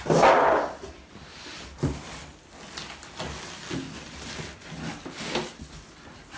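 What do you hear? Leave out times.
Unboxing noise.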